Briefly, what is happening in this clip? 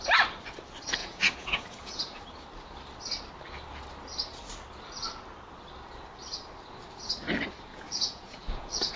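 Puppies yipping and barking as they play-fight, with short sharp calls scattered through.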